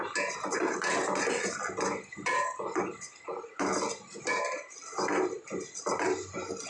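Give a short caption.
Metal spoon clinking and scraping against a stainless steel pan while stirring milk, in irregular strokes with a few sharper knocks.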